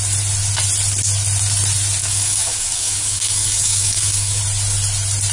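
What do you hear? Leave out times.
Sliced onions and slit green chillies frying in a nonstick pan: a steady sizzle with scattered pops and crackles, over a low steady hum.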